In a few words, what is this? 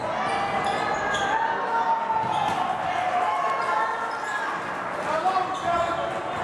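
basketball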